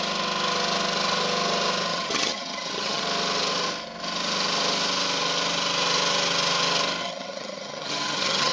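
Proxxon DSH scroll saw running and cutting 2 mm aluminium sheet: a steady motor hum under the blade's hissing rasp through the metal. The rasp eases off briefly three times.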